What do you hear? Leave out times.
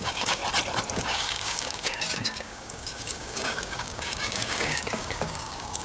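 Onion pancake batter frying in hot oil in a cast iron pan, sizzling and crackling steadily with fine spatters throughout.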